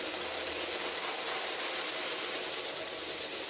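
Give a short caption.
Small electric motors and gearing of a Meccano model tractor and conveyor running with a steady whine as the tractor's PTO tips the trailer.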